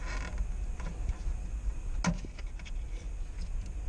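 One sharp plastic click about halfway through, with a few faint ticks around it: small blade fuses being worked in and out of the excavator's fuse box.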